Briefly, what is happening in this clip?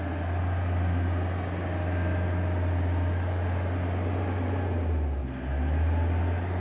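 JLG 600A articulating boom lift's engine running while the machine drives.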